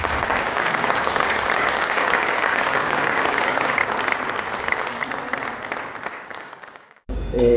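Audience applauding a string ensemble at the end of a piece. The clapping breaks out sharply, slowly thins, and is cut off near the end.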